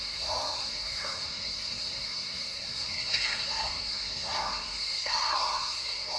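Steady high chirring of a cricket chorus in a nature soundscape, with soft irregular lower sounds about once a second and a brief high tone at the very start.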